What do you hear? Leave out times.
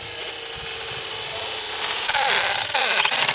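Electric motor and propeller of a radio-controlled F4U Corsair model plane whining.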